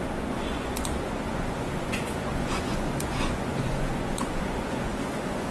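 Computer mouse clicking faintly a few times, about once a second, with one quick double click, over low room hum.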